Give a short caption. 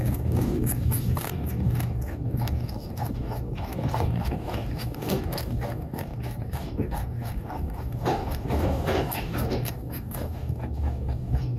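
Pet rabbit eating lettuce: a quick, steady run of crisp crunching chews.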